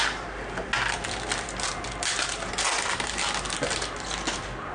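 Trading cards being handled: card stock rustling, sliding and clicking. A couple of sharp ticks come early, then a denser patch of rustling and crinkling a little past the middle.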